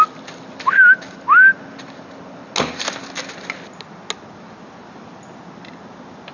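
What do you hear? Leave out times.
Four short, rising whistles.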